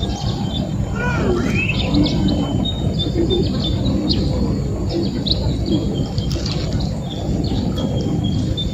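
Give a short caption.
Small birds chirping now and then over a steady low background rumble.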